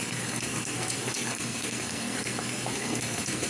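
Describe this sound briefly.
Cat lapping water from a glass jar of grey paint-rinse water: a run of faint, quick wet ticks.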